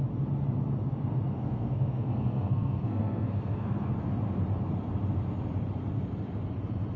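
Steady low rumble of an Adtranz-Siemens A1 metro train approaching through the tunnel, heard from the platform.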